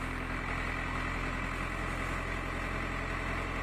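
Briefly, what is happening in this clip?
JCB 3D backhoe loader's diesel engine running steadily at idle, with a steady high-pitched whine over it.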